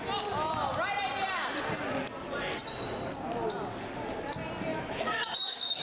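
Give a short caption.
A basketball being dribbled and bouncing on a gym's hardwood floor, amid voices of players and spectators calling out during play.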